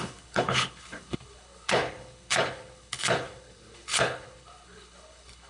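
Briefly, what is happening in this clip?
Heavy 2.5-pound meat cleaver chopping an onion on a wooden cutting board: a string of sharp knocks as the blade strikes through into the board, in irregular runs with short pauses between them.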